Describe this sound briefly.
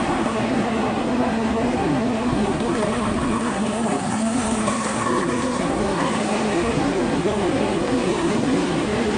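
SNCF Intercités passenger coaches rolling slowly into a covered station platform, with a steady loud rumble and wheel clatter and a high squeal at times as the train brakes. The sound carries under the concrete platform roof.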